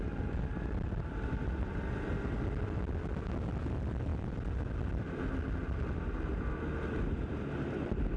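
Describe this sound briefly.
Formula Renault 2.0 single-seater's four-cylinder engine heard onboard at speed, its revs rising and dropping with the gear changes.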